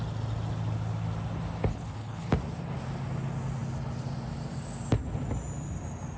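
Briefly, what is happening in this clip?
Aerial fireworks shells bursting: about fifteen sharp booms at irregular intervals over a steady low rumble.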